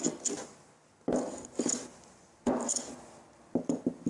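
Small metal hand plane cutting short strokes across a wooden workbench top, shaving hardened shellac filler flush with the wood. There are two longer strokes, each starting sharply and tailing off, with short knocks and clicks of the plane on the bench around them.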